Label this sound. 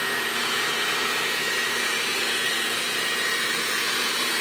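robot vacuum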